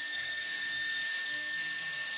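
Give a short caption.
Spindles of a two-head CNC router running with a steady high-pitched whine while the bits engrave a pattern into a board. Fainter lower tones come and go over the top.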